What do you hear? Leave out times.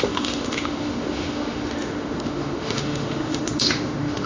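Close-up eating sounds of a sauced blue crab seafood boil: wet chewing, sucking and smacking.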